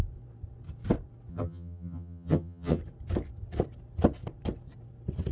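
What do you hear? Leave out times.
Chef's knife chopping vegetables (green onion, carrot, green chili peppers) on a plastic cutting board.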